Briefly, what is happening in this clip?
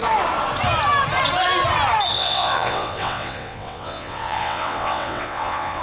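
Basketball game in a gym: a ball bouncing on the hardwood floor during play, over a steady mix of shouting players and spectator voices, with short squeaks that are typical of sneakers on the court.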